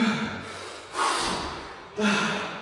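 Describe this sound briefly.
A man's forceful breaths with the effort of dumbbell floor-to-sky reps.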